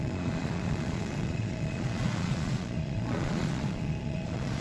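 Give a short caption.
Drive motor of an indoor ski treadmill (a moving-carpet ski slope) running up to speed.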